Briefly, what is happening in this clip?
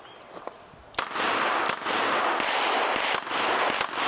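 Handgun shots fired in quick strings of sharp cracks.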